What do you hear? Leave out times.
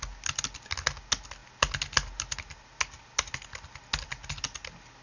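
Touch-typing at about 55 words a minute on an R-Go Split Keyboard.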